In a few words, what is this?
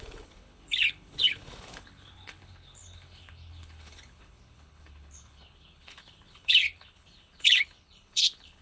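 budgerigar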